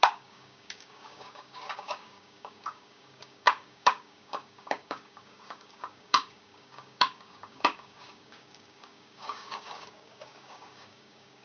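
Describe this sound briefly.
Hobby knife scraping and prying at hard plastic model-kit parts: irregular sharp clicks and snaps with short scraping rubs between them, over a faint steady hum.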